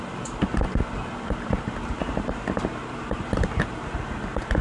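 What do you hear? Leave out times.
Typing on a computer keyboard: quick, irregular key clicks.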